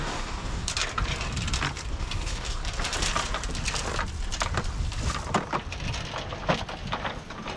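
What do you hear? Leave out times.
Wet shrimp trawl netting being hauled hand over hand over a boat's gunwale, with steady crackling rustle and splashing and dripping of water off the net. A low wind rumble on the microphone runs underneath.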